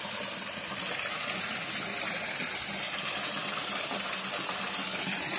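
Small waterfall splashing steadily into a rock pool, a constant rush of falling water. It cuts off sharply near the end to a quieter, more distant rush of the stream.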